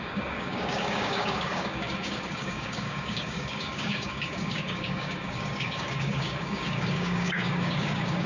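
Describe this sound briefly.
Tap water running into a stainless-steel kitchen sink while hands are washed under it, with a couple of small knocks.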